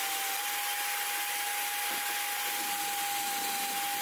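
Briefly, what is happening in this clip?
Electric drill spinning a wire cup brush as brass air-compressor fittings and the pressure switch are held against it to clean them: a steady motor whine over a scratchy hiss of wire on metal.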